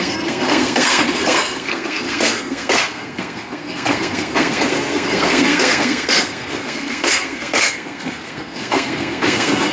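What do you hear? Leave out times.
Passenger coaches of a PKP Intercity train rolling past at low speed, their wheels knocking over rail joints in quick pairs of clicks over a steady rumble, with now and then a faint wheel squeal.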